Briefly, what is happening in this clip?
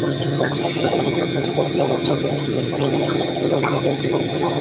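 Air-driven aquarium sponge filter bubbling, over a steady low hum.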